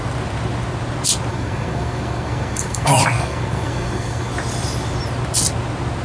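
A few faint, short clicks and knocks of hand-tool work on a chainsaw's casing as a tight, thread-locked fastener is worked loose, heard over a steady low hum. Three short sounds are spread through the stretch, the one about three seconds in a little louder.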